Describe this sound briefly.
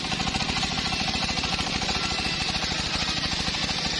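Homemade engine-driven circular saw bench ripping a teak log: the large blade whining through the wood over the engine running under load.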